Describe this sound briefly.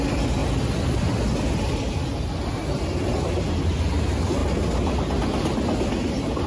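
Freight train of enclosed autorack cars rolling past close by.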